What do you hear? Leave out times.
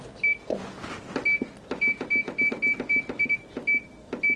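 A top-loading washing machine's control panel beeping: about a dozen short, identical high beeps, each with a small button click, as buttons are pressed to set the spin cycle.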